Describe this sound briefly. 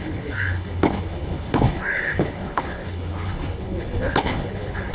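Long machete-style fish knife chopping through queenfish on a wooden block, with several sharp, irregularly spaced strokes. Birds call a few times in the background.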